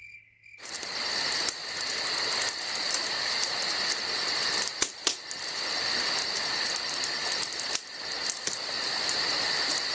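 Crickets chirping steadily over a wood fire crackling in a fire pit, with a few sharp pops about four and a half seconds in and near the end. The sound starts abruptly about half a second in.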